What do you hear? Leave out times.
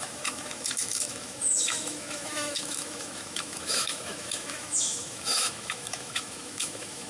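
Close-up mouth sounds of eating with the fingers: irregular lip smacks, sucking and chewing on cooked eel, with a faint insect drone behind.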